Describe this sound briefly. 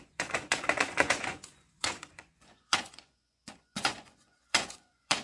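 Irregular sharp knocks and thuds.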